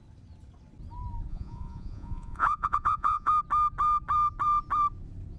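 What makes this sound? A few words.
zebra dove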